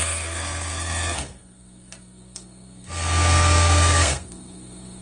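Industrial overlock (serger) sewing machine running in two bursts, about a second and a half and then just over a second, with a short pause between, stitching the side seam of a dress.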